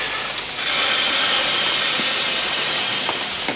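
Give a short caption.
Air blown by mouth through a tube into an inflatable plastic air splint on a leg.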